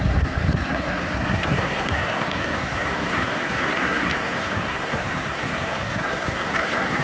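Isuzu Forward N55's 3.0-litre diesel engine idling steadily. A few low thumps about half a second in.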